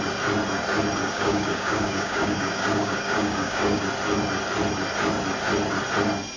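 Whirlpool front-loading washing machine running, its drum turning with a rhythmic churning of about three beats a second. The sound drops off sharply about six seconds in and fades as the drum slows, on a machine with a fault that keeps it from spinning.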